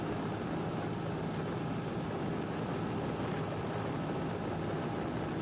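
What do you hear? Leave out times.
Motorcycle riding at steady road speed: a loud, even rush of wind over the microphone with the engine's steady drone underneath.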